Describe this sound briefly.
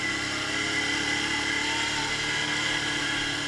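Quad bike (ATV) engine running under way.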